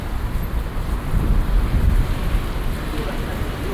From the station platform to export direction
Xinfeng Township, Hsinchu County, Taiwan, 7 February 2017, ~13:00